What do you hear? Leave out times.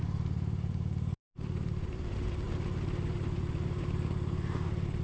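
A steady low engine drone that holds an even pitch.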